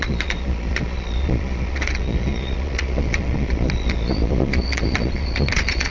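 Steady low engine drone and wind-and-water noise aboard a moving fishing boat, with frequent sharp clicks and faint high wavering squeaks.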